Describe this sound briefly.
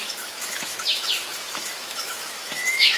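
Birds chirping and calling over a background of running water, with scattered short taps.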